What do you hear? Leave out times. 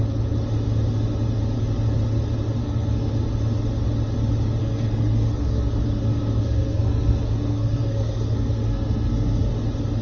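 Steady low mechanical hum and rumble that holds one pitch without rising or falling.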